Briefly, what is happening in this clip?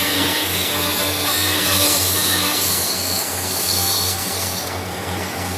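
An abrasive cut-off wheel on a belt-driven electric saw grinding through a rusty iron engine cylinder head with a harsh, high hiss over the motor's steady hum.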